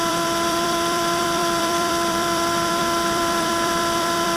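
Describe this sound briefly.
Electric motor and propeller of an FPV Skywalker model plane heard from its onboard camera: a steady high whine with overtones over a rush of air noise.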